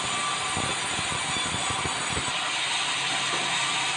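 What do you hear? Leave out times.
Sawmill saw running and ripping red meranti boards as they are fed along the roller table.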